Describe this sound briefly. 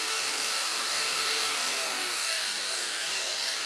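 Shop-built belt grinder driven by an electric motor, running with a loud steady noise and hum.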